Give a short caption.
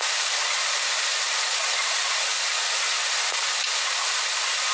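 A steady, even hiss with no low end, slowly growing quieter.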